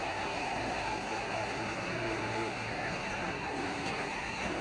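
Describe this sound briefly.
Onboard sound of a World Formula kart's Briggs & Stratton four-stroke engine running at racing speed, its revs rising and falling through the corners, with wind rushing over the camera's microphone.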